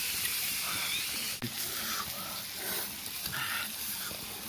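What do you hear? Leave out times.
Sliced vegetables and meat sizzling on a flat stone slab heated over a wood fire: a steady hiss with a few small pops.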